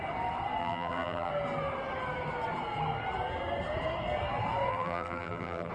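Sirens wailing, overlapping one another, each slowly rising and falling in pitch over a few seconds, above a low hum of street and crowd noise.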